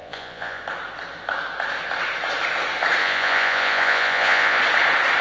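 Audience applauding, starting thin and building over the first three seconds into steady applause.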